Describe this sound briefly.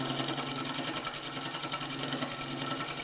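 Bowl gouge making a push cut on a wooden bowl blank spinning on a Coronet Herald lathe, laying the fibres down and throwing long shavings. It makes a steady, rapidly pulsing cutting noise over a low hum.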